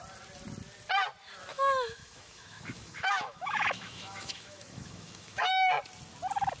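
Domestic tom turkey gobbling about four times, each gobble a short rapid warble, a couple of seconds apart.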